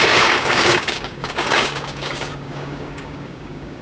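Clear plastic bag around a mini tripod crinkling as it is handled and pulled open, in a few crackly bursts over the first two and a half seconds.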